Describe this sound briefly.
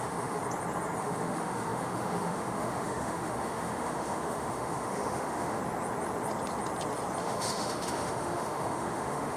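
Steady outdoor background rumble of distant road traffic.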